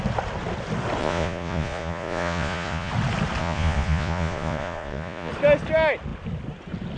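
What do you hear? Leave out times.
Wind buffeting the microphone over the rush and slap of choppy sea water around a paddled sea kayak, with the splashes of paddle blades.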